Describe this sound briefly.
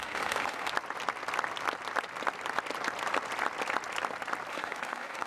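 Large crowd applauding, with distinct sharp claps close by standing out from the steady clapping of the audience.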